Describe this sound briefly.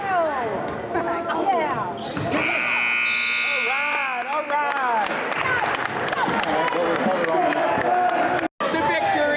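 Basketball bouncing on a gym's hardwood court, with spectators and players shouting in the echoing hall.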